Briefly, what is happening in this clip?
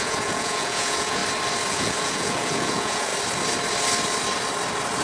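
Steady machinery drone: an even rushing noise with several constant humming tones that never rise or fall.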